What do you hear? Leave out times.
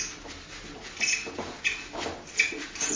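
Rock-hard felt honing wheel being slid and worked onto the Tormek's metal shaft by hand.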